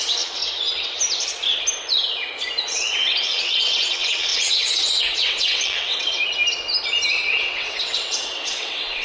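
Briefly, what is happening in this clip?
Dense chorus of many small birds chirping and singing at once, overlapping short chirps and trills with no break.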